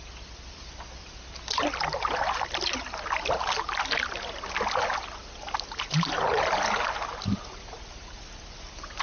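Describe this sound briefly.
Canoe paddle strokes through calm water.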